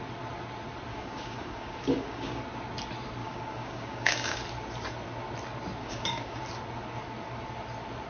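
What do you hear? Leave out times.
Electric fan running with a steady hum, over which come scattered sharp clicks and crunches of someone eating hard-shell tacos and touching a fork to the board.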